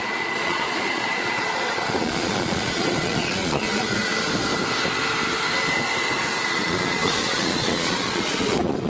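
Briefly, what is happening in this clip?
Corded electric blower running steadily, a rushing air noise with a faint whine, inflating a water walking ball through its opening.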